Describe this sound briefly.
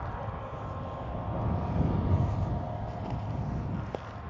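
Combines harvesting at a distance across open field, a Fendt Ideal 7T and two New Holland CR8.90s, heard as a faint steady machine hum with a couple of thin steady tones over an uneven low rumble.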